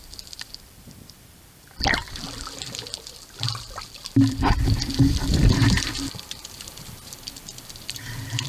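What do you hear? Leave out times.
Underwater water sounds around a freediver.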